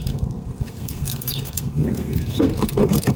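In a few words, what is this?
hand tools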